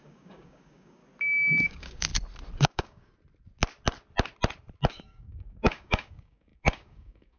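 A shot timer's start beep sounds once for about half a second. Then a 9mm major SPS Vista Star Open pistol fires a rapid string of about a dozen shots, several in quick pairs.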